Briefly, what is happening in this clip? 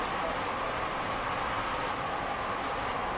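Straw fire burning hard under skewered skipjack tuna being seared.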